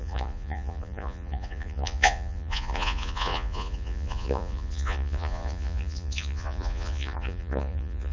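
Close-miked ASMR mouth sounds of sipping an iced drink and swallowing, with small wet clicks and one sharp click or clink about two seconds in. A steady low hum sits underneath.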